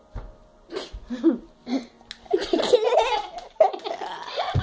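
Laughter: a few short bursts at first, then hard, continuous laughing from about two and a half seconds in.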